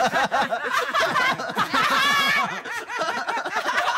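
People laughing hard together in quick, loud pulses, with a high-pitched squeal of laughter about halfway through.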